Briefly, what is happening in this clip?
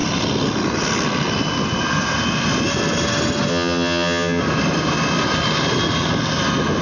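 Stormer tracked armoured vehicle driving past, its Perkins six-cylinder diesel running under load. Steady whining tones ride over the engine rumble.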